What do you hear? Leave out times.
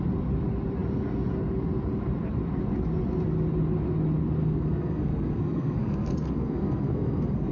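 Steady ground-idle cabin noise aboard an Airbus A321-211 after landing: a constant low hum and rush, with a few faint clicks.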